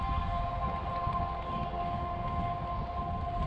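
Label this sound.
wind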